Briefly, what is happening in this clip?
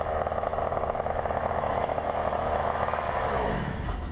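Small two-stroke engines of gas stand-up scooters running under way, one with a push-ported cylinder. The engine note holds steady for stretches and glides up and down in places as the throttle changes, over steady rushing noise.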